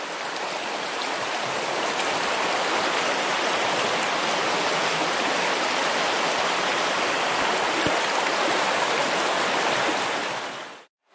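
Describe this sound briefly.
A small rocky mountain stream running over shallow riffles, a steady rush of water.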